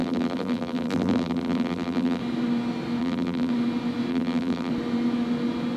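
Steady mechanical hum, one low tone with fainter higher tones above it, with a brief whoosh about half a second in.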